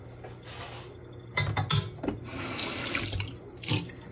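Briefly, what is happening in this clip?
Dishes, glasses, cutlery and a pot clinking and knocking against each other and the stainless steel sink as they are moved around, with a few short spells of water running or splashing.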